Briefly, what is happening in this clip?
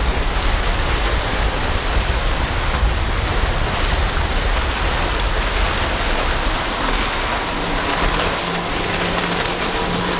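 Outboard-powered center-console boats running at speed, with a steady rushing hiss of water, spray and waves.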